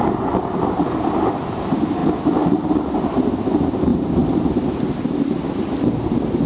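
Thunder rumbling in one long, steady low roll, with no sharp crack.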